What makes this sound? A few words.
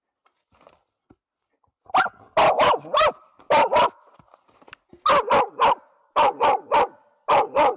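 dog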